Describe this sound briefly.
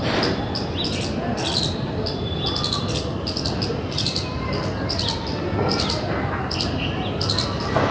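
Fast, regular high-pitched chirping over a steady low background hum, with a few sharp taps.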